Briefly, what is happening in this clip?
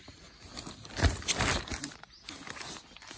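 Irregular rustling and crinkling of futon fabric and plastic sheeting handled close to the microphone.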